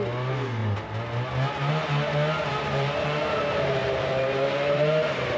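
A motor vehicle engine running and revving, its pitch stepping up and down.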